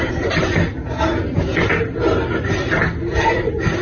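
Feet landing on an exercise mat in switch lunges done with dumbbells: short thuds about once a second.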